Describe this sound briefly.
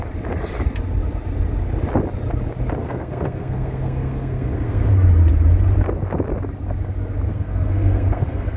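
Car driving on an open road, heard from inside the cabin.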